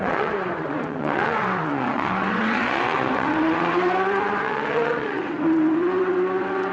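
Lotus Coventry-Climax V8 Formula One engine being revved, its pitch swooping up and down several times in quick succession, then climbing slowly for a few seconds, dipping briefly about five seconds in and climbing again.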